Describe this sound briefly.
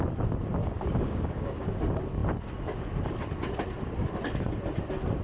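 A passenger train running along the rails, heard from on board: a steady rumble with scattered sharp clicks of the wheels passing over rail joints.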